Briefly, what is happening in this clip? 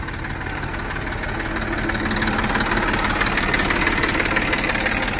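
Tractor diesel engines running under load with loaded sand trolleys.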